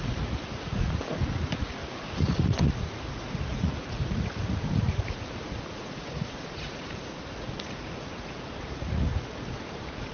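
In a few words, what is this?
fumarole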